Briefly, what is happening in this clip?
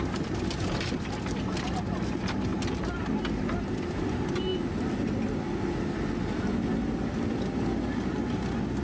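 Armoured vehicle's engine running steadily, heard from inside the cabin as an even low drone, with a few sharp clicks and knocks.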